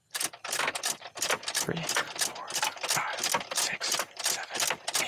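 A Ford ignition lock cylinder clicking as a key is turned rapidly back and forth between off and on, about three clicks a second, with the key ring and fob jangling. The ignition is being cycled eight times to put the car into key-fob programming mode.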